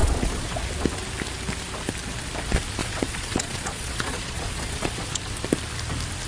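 Steady light rain pattering, with many scattered drop ticks and one louder tap about two and a half seconds in.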